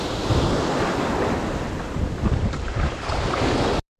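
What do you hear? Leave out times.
Ocean surf washing in over a sand beach, with wind buffeting the microphone.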